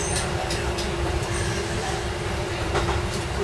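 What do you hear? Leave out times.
KiHa 11 diesel railcar running along the track, heard from the cab: a steady diesel rumble with a held hum, and a few sharp clicks from the wheels and track.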